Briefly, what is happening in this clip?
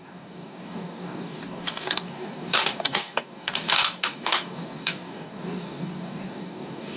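Metal-on-metal clicks and clacks of an SKS rifle being handled: scattered sharp clicks.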